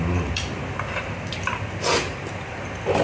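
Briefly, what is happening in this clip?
Someone eating instant noodles.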